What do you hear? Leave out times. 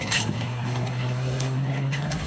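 Chrysler 300 engine heard from inside the cabin while driving, its hum climbing slowly in pitch as the car gathers speed. A few light clicks sound over it.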